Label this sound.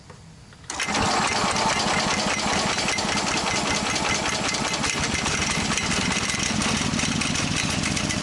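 small engine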